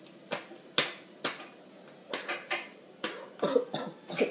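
A series of irregular sharp clicks and taps, about a dozen over five seconds.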